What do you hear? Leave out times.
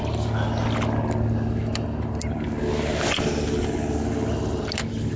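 A steady low engine drone.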